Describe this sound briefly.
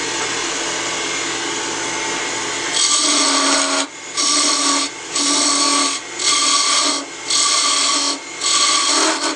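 Wood lathe spinning a thin wooden blank while a small hand-held turning chisel cuts into it.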